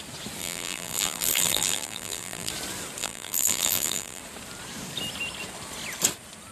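Short hissing squirts of milk as a water buffalo is milked by hand, coming in two quick runs, about one and a half seconds in and about three and a half seconds in, with one more near the end. Faint bird chirps sound in the background.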